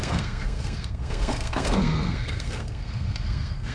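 Stainless steel kitchen equipment being handled and pulled at in a dumpster: scattered metal knocks and scrapes over a steady low rumble.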